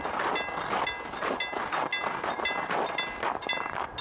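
Old-style Ericsson warning bell of a railway level crossing ringing in a steady rhythm, about two clanging strikes a second.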